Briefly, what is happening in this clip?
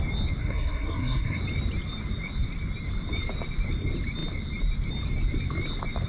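Low rumble of water and wind at a concrete seawall, with scattered small clicks of handling. Over it runs a steady high-pitched trill on two notes.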